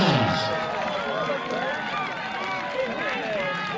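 Several people's voices calling and shouting over one another, with one loud shout falling in pitch at the start.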